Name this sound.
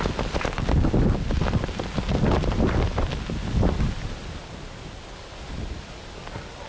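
wind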